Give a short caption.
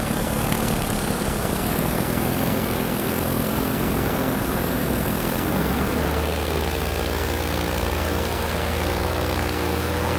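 Vittorazi Moster 185 two-stroke paramotor engine and propeller running in flight.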